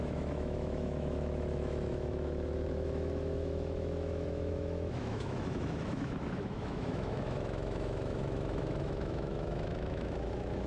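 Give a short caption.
Go-kart engine running at speed, its note holding and slowly rising.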